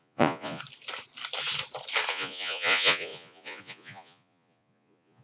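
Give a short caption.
Trading-card packs and their box being torn open by hand: a string of crinkling and sharp crackles of wrapper and cardboard.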